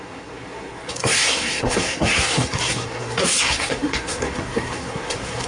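Scuffling on a bed: soft thumps and rustling of bedding, with a sharp hissy rush about three and a half seconds in.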